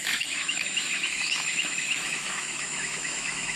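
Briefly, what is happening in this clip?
Insects chirring steadily: a constant high whine over a fast, pulsing trill. A few short, sharp clicks and rustles cut through.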